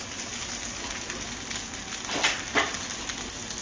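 Meat and vegetable kebabs sizzling steadily on an electric indoor grill, with two short clicks a little past halfway.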